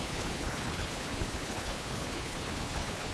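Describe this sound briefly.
Steady, even rushing noise with no breaks and no distinct sounds standing out.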